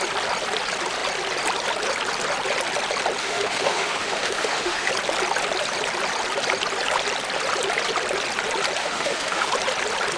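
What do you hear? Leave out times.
Steady, even rushing of running water, with no breaks or distinct splashes.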